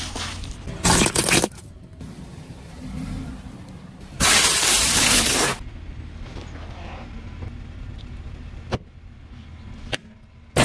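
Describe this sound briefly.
A car's tyre rolling over and crushing small objects such as plastic toys.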